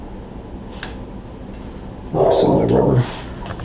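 A brief low, indistinct mutter or grunt from the man, with small clicks of parts being handled on the bike frame: one sharp click about a second in and a few more near the end.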